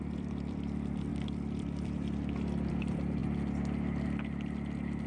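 A motor running steadily: a low, even hum made of several steady tones, with faint light ticks over it.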